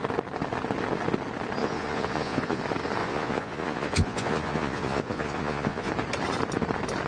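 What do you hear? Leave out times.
Heavy rain falling on a tent, a dense steady crackling patter.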